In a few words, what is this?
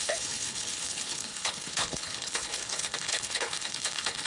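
sizzling rice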